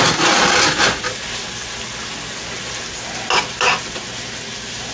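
Metal tongs scraping and turning shrimp in a nonstick skillet for about the first second, then two sharp clicks of the tongs on the pan about three and a half seconds in. Under it, the shrimp sizzle faintly as they fry slowly over low heat.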